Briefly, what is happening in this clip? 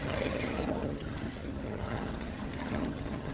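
Off-road bicycle ridden at race pace over rough dirt trail: steady wind rush on the microphone, with the bike clattering and rattling over bumps.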